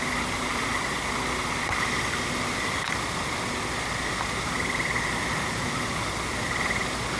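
Frogs trilling in a steady chorus, with two sharp knocks about one and a half and two and a half seconds in.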